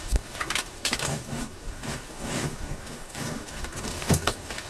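Clicks and rattles of an ice-fishing rod and line being handled while a snagged line is broken off, with a sharper knock about four seconds in, over a steady low rumble.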